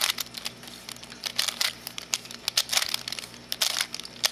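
Plastic layers of a Super Square One star prism puzzle clicking and clacking as they are twisted and flipped through a move sequence (R U R U*, repeated): a quick, irregular run of sharp clicks.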